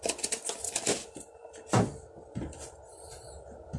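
Small kitchen items being handled and set down on a table: several sharp clicks and knocks, the loudest about one second and two seconds in.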